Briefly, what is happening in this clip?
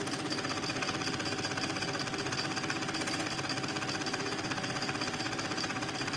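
Home-movie film projector running: a steady, fast mechanical rattle with constant tones over it.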